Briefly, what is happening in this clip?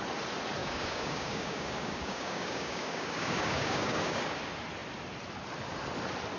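Small ocean waves breaking and washing up a sandy beach.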